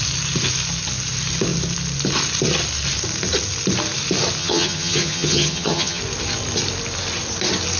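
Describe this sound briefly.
Ground chili spice paste frying in oil in a metal wok: a steady sizzle, with irregular scrapes and taps of a spoon stirring it against the pan.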